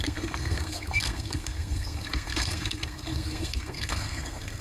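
Water from a hand pump pouring and splashing as children wash under it, with irregular sharp splashes and knocks over a low rumble.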